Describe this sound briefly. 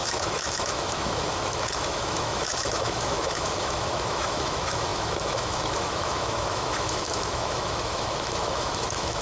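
Whitetail deer feeding on shelled corn: scattered crunching clicks and crackles over a steady hiss from a trail camera's microphone.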